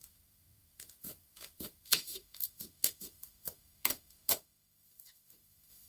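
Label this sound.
slime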